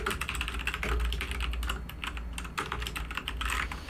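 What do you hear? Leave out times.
Typing on a computer keyboard: quick runs of clicking keystrokes with short pauses between words.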